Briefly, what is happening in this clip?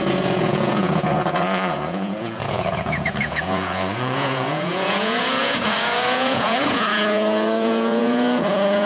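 Toyota GR Yaris Rally1 Hybrid rally car at full throttle, its 1.6-litre turbocharged four-cylinder engine revving up and down through quick gear changes.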